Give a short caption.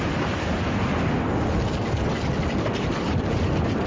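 Wind buffeting the camera microphone on a moving bike: a steady, loud low rumble of rushing air, with no engine note.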